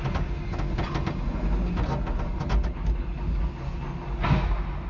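5-ton electric forklift truck driving across a concrete warehouse floor: a steady low rumble with many clicks and rattles from the mast and forks, and a short rush of noise near the end.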